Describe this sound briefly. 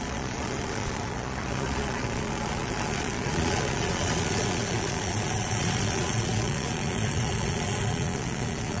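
Pressure washer engine running steadily under load, over the hiss of water jets from a flat surface cleaner pushed across wet, foamy paving slabs.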